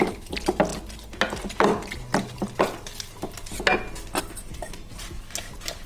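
A metal kitchen utensil stirring food in a pan, with irregular clinks and scrapes against the cookware.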